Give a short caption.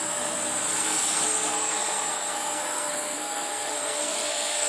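Walkera V450D03 electric RC helicopter in flight: the high whine of its motor and the steady hum of its rotor blades, swelling and fading as it moves about.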